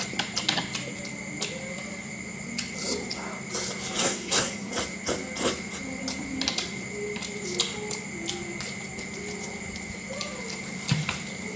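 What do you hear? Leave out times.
Close-miked chewing and crunching of crispy fried meatballs and noodles, with wet mouth clicks and crackles coming in quick irregular bursts, over a steady faint hum.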